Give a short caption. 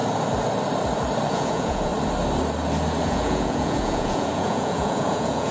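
A gas brazing torch flame hissing steadily while a copper capillary pipe is brazed at a freezer compressor.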